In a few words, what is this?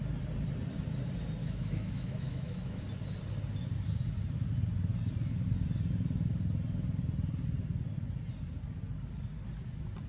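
vehicle engine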